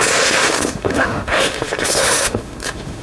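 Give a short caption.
Close-miked biting and chewing of Cheogajip Supreme yangnyeom chicken (sauce-glazed Korean fried chicken), with crunching of the coating and many small crackles.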